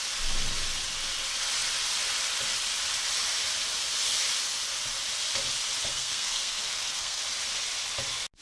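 Chicken pieces sizzling as they fry in oil and masala in a nonstick wok, stirred and turned with a spatula. A thump about half a second in is the loudest moment, and the sound cuts out briefly near the end.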